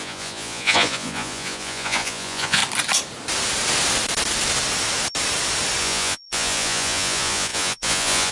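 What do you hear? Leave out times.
Static-like hiss broken by sharp crackles and stuttering abrupt cutouts.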